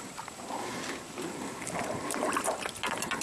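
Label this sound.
fish splash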